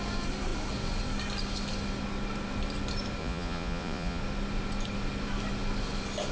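Steel spoon clinking against a small steel serving bowl a few times, short sharp clinks over a steady background hum.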